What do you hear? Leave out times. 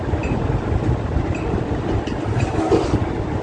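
Boiled rice being scooped out of an aluminium cooking pot, with faint scrapes and clinks of metal on metal, over a steady low rumble.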